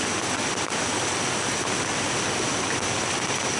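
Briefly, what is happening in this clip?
Steady rain falling, with scattered heavier drops landing at irregular moments, and a thin steady high-pitched tone underneath.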